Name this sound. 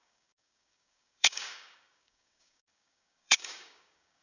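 air rifle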